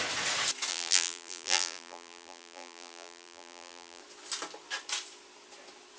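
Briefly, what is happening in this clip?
Sheets of pattern paper being handled on a cutting table.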